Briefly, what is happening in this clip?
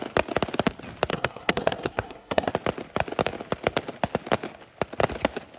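Aerial fireworks going off.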